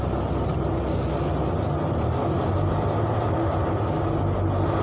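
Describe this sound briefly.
Boat engine running steadily while under way, heard on board as a loud, constant low drone with a steady hum on top.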